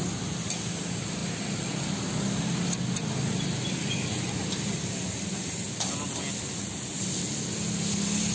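Steady low rumble of road traffic and engines, with a few faint clicks.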